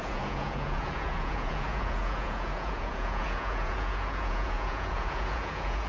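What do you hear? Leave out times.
Steady road traffic: a continuous wash of car and truck engines and tyre noise with a deep low rumble.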